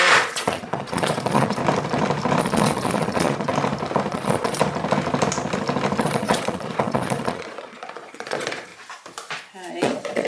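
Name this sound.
stick blender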